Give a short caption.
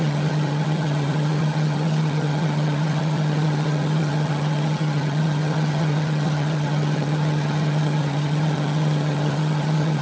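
A steady low hum from a running motor, holding one constant pitch without change.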